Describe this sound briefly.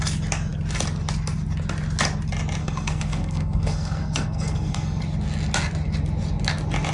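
Scissors snipping and picking at the sticky tape on a cardboard chocolate box.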